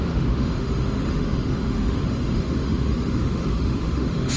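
Steady wind rumble on the camera microphone, with one short sharp click near the end.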